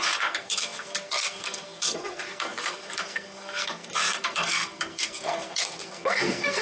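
Sharp clicks and clinks of ceramic tile work: a mallet tapping a wall tile into its bed, then a manual tile cutter working a tile, with a rougher burst about six seconds in.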